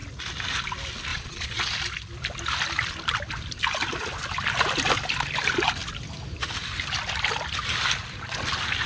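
Shallow water and wet mud splashing and trickling in irregular bursts as they are stirred up.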